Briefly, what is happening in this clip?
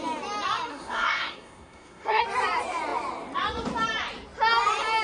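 Many young children's high voices overlapping, reading aloud from their books and chattering at once.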